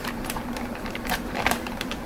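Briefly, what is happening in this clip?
Small plastic parts clicking and rattling against each other as a hand rummages through them in a plastic zip-lock bag, with some crinkling of the bag.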